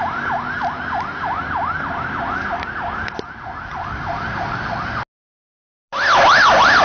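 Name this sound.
siren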